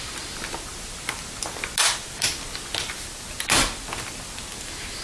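Plastic screen bezel of a Gateway NV78 laptop snapping onto the lid: a few sharp clicks as its clips seat, with fainter ticks between, the loudest about three and a half seconds in.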